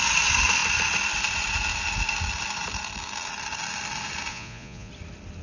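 Birdseed pouring into a bird feeder: a steady rush of seed rattling in that starts abruptly and eases off about four and a half seconds in.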